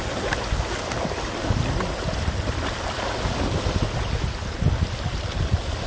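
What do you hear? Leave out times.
Wind buffeting the microphone in uneven gusts, over water sloshing and lapping, heard from aboard a sailboat.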